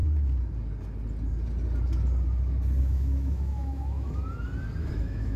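Steady low rumble of a city bus heard from inside its cabin, with a siren in the background that wails slowly down and then back up, starting about two seconds in.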